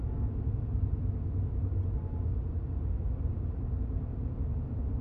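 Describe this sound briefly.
Cabin noise of a moving car: a steady low rumble of engine and tyres on the road.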